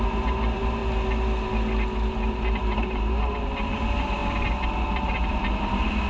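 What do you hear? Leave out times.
Side-by-side UTV engine running steadily under way, heard from on board.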